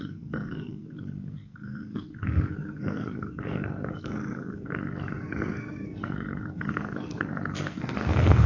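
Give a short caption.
Calico cat purring faintly while being stroked, the purr coming in soft regular pulses.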